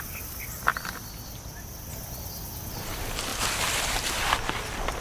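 A steady high insect buzz with a few short chirps, then from about two and a half seconds in, footsteps swishing and rustling through grass and brush, growing louder.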